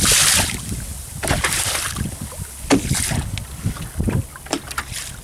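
Sea water slapping and splashing against the hull of a small drifting fishing boat in a few surges, over a steady low rumble of wind buffeting the microphone.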